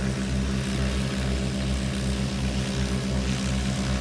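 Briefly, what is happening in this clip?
Cessna 195's radial engine and propeller running steadily at low power as the plane taxis, a rapid even pulse in its low drone.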